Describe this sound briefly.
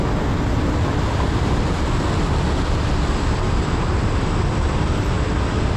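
Street traffic heard from a moving bicycle: motor vehicle engines running close by over a steady rush of road and wind noise.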